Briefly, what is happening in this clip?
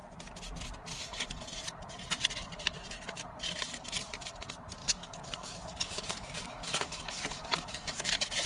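Origami paper being folded and creased by hand: irregular crinkles, rustles and short scrapes of the paper, scattered unevenly through the whole stretch.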